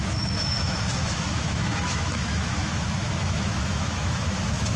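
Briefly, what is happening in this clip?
Steady low rumble throughout, with a few sharp clicks and crinkles from a plastic wrapper being handled and chewed by a young macaque.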